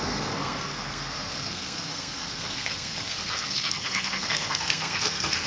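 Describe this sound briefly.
A German Shepherd panting in quick breaths, with a few sharp clicks.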